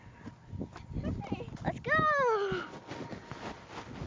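A child's high-pitched cry, held for under a second about two seconds in and sliding down in pitch, over scattered knocks and rustling from the phone being handled.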